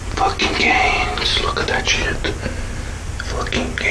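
A man talking quietly in a whisper.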